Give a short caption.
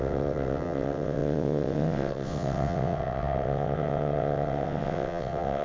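Tuned Lancia Delta Integrale 16v's turbocharged four-cylinder engine, heard from inside the cabin, pulling hard on track.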